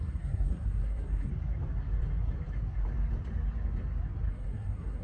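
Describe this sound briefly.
City street traffic: a steady low rumble of passing cars and buses.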